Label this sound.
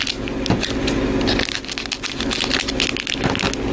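packet wrapper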